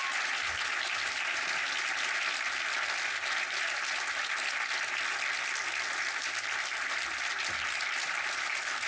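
Theatre audience applauding, many hands clapping in a dense, steady patter that eases off slightly toward the end.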